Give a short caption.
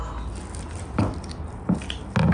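A metal fork knocking and clinking against a metal muffin tin and a wooden bowl while filling is portioned into pastry cups: a handful of sharp knocks.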